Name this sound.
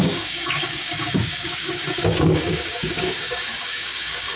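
hiss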